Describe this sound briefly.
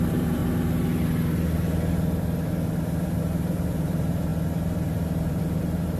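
Piper Super Cub floatplane's piston engine and propeller droning steadily in cruise, heard from inside the cockpit.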